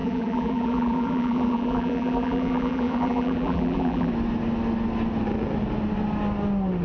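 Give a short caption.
Race car engine heard from inside its stripped cabin, running hard at high revs. Its pitch climbs slowly through long pulls.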